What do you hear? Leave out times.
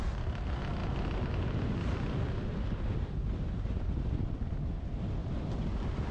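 Strong wind buffeting the microphone on a sailboat's deck, over the rush of waves and water along the hull.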